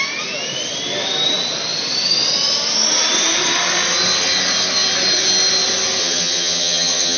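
Align T-Rex 450 electric RC helicopter spooling up: the high whine of its electric motor and drive gears rises steeply in pitch over the first three seconds or so, then holds steady and grows louder as the rotor reaches speed.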